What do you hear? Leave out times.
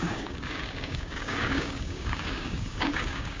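Mountain bike rolling fast down a gravel trail: steady hiss and crunch of the tyres on loose gravel, with a few sharp knocks and rattles from the bike over bumps.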